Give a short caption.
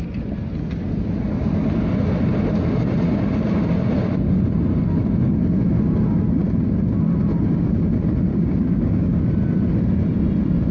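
Airliner jet engines and the rush of the landing roll, heard from inside the cabin just after touchdown.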